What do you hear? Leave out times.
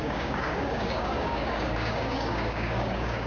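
Indistinct chatter of spectators around an outdoor show ring: a steady murmur of many voices with no clear words.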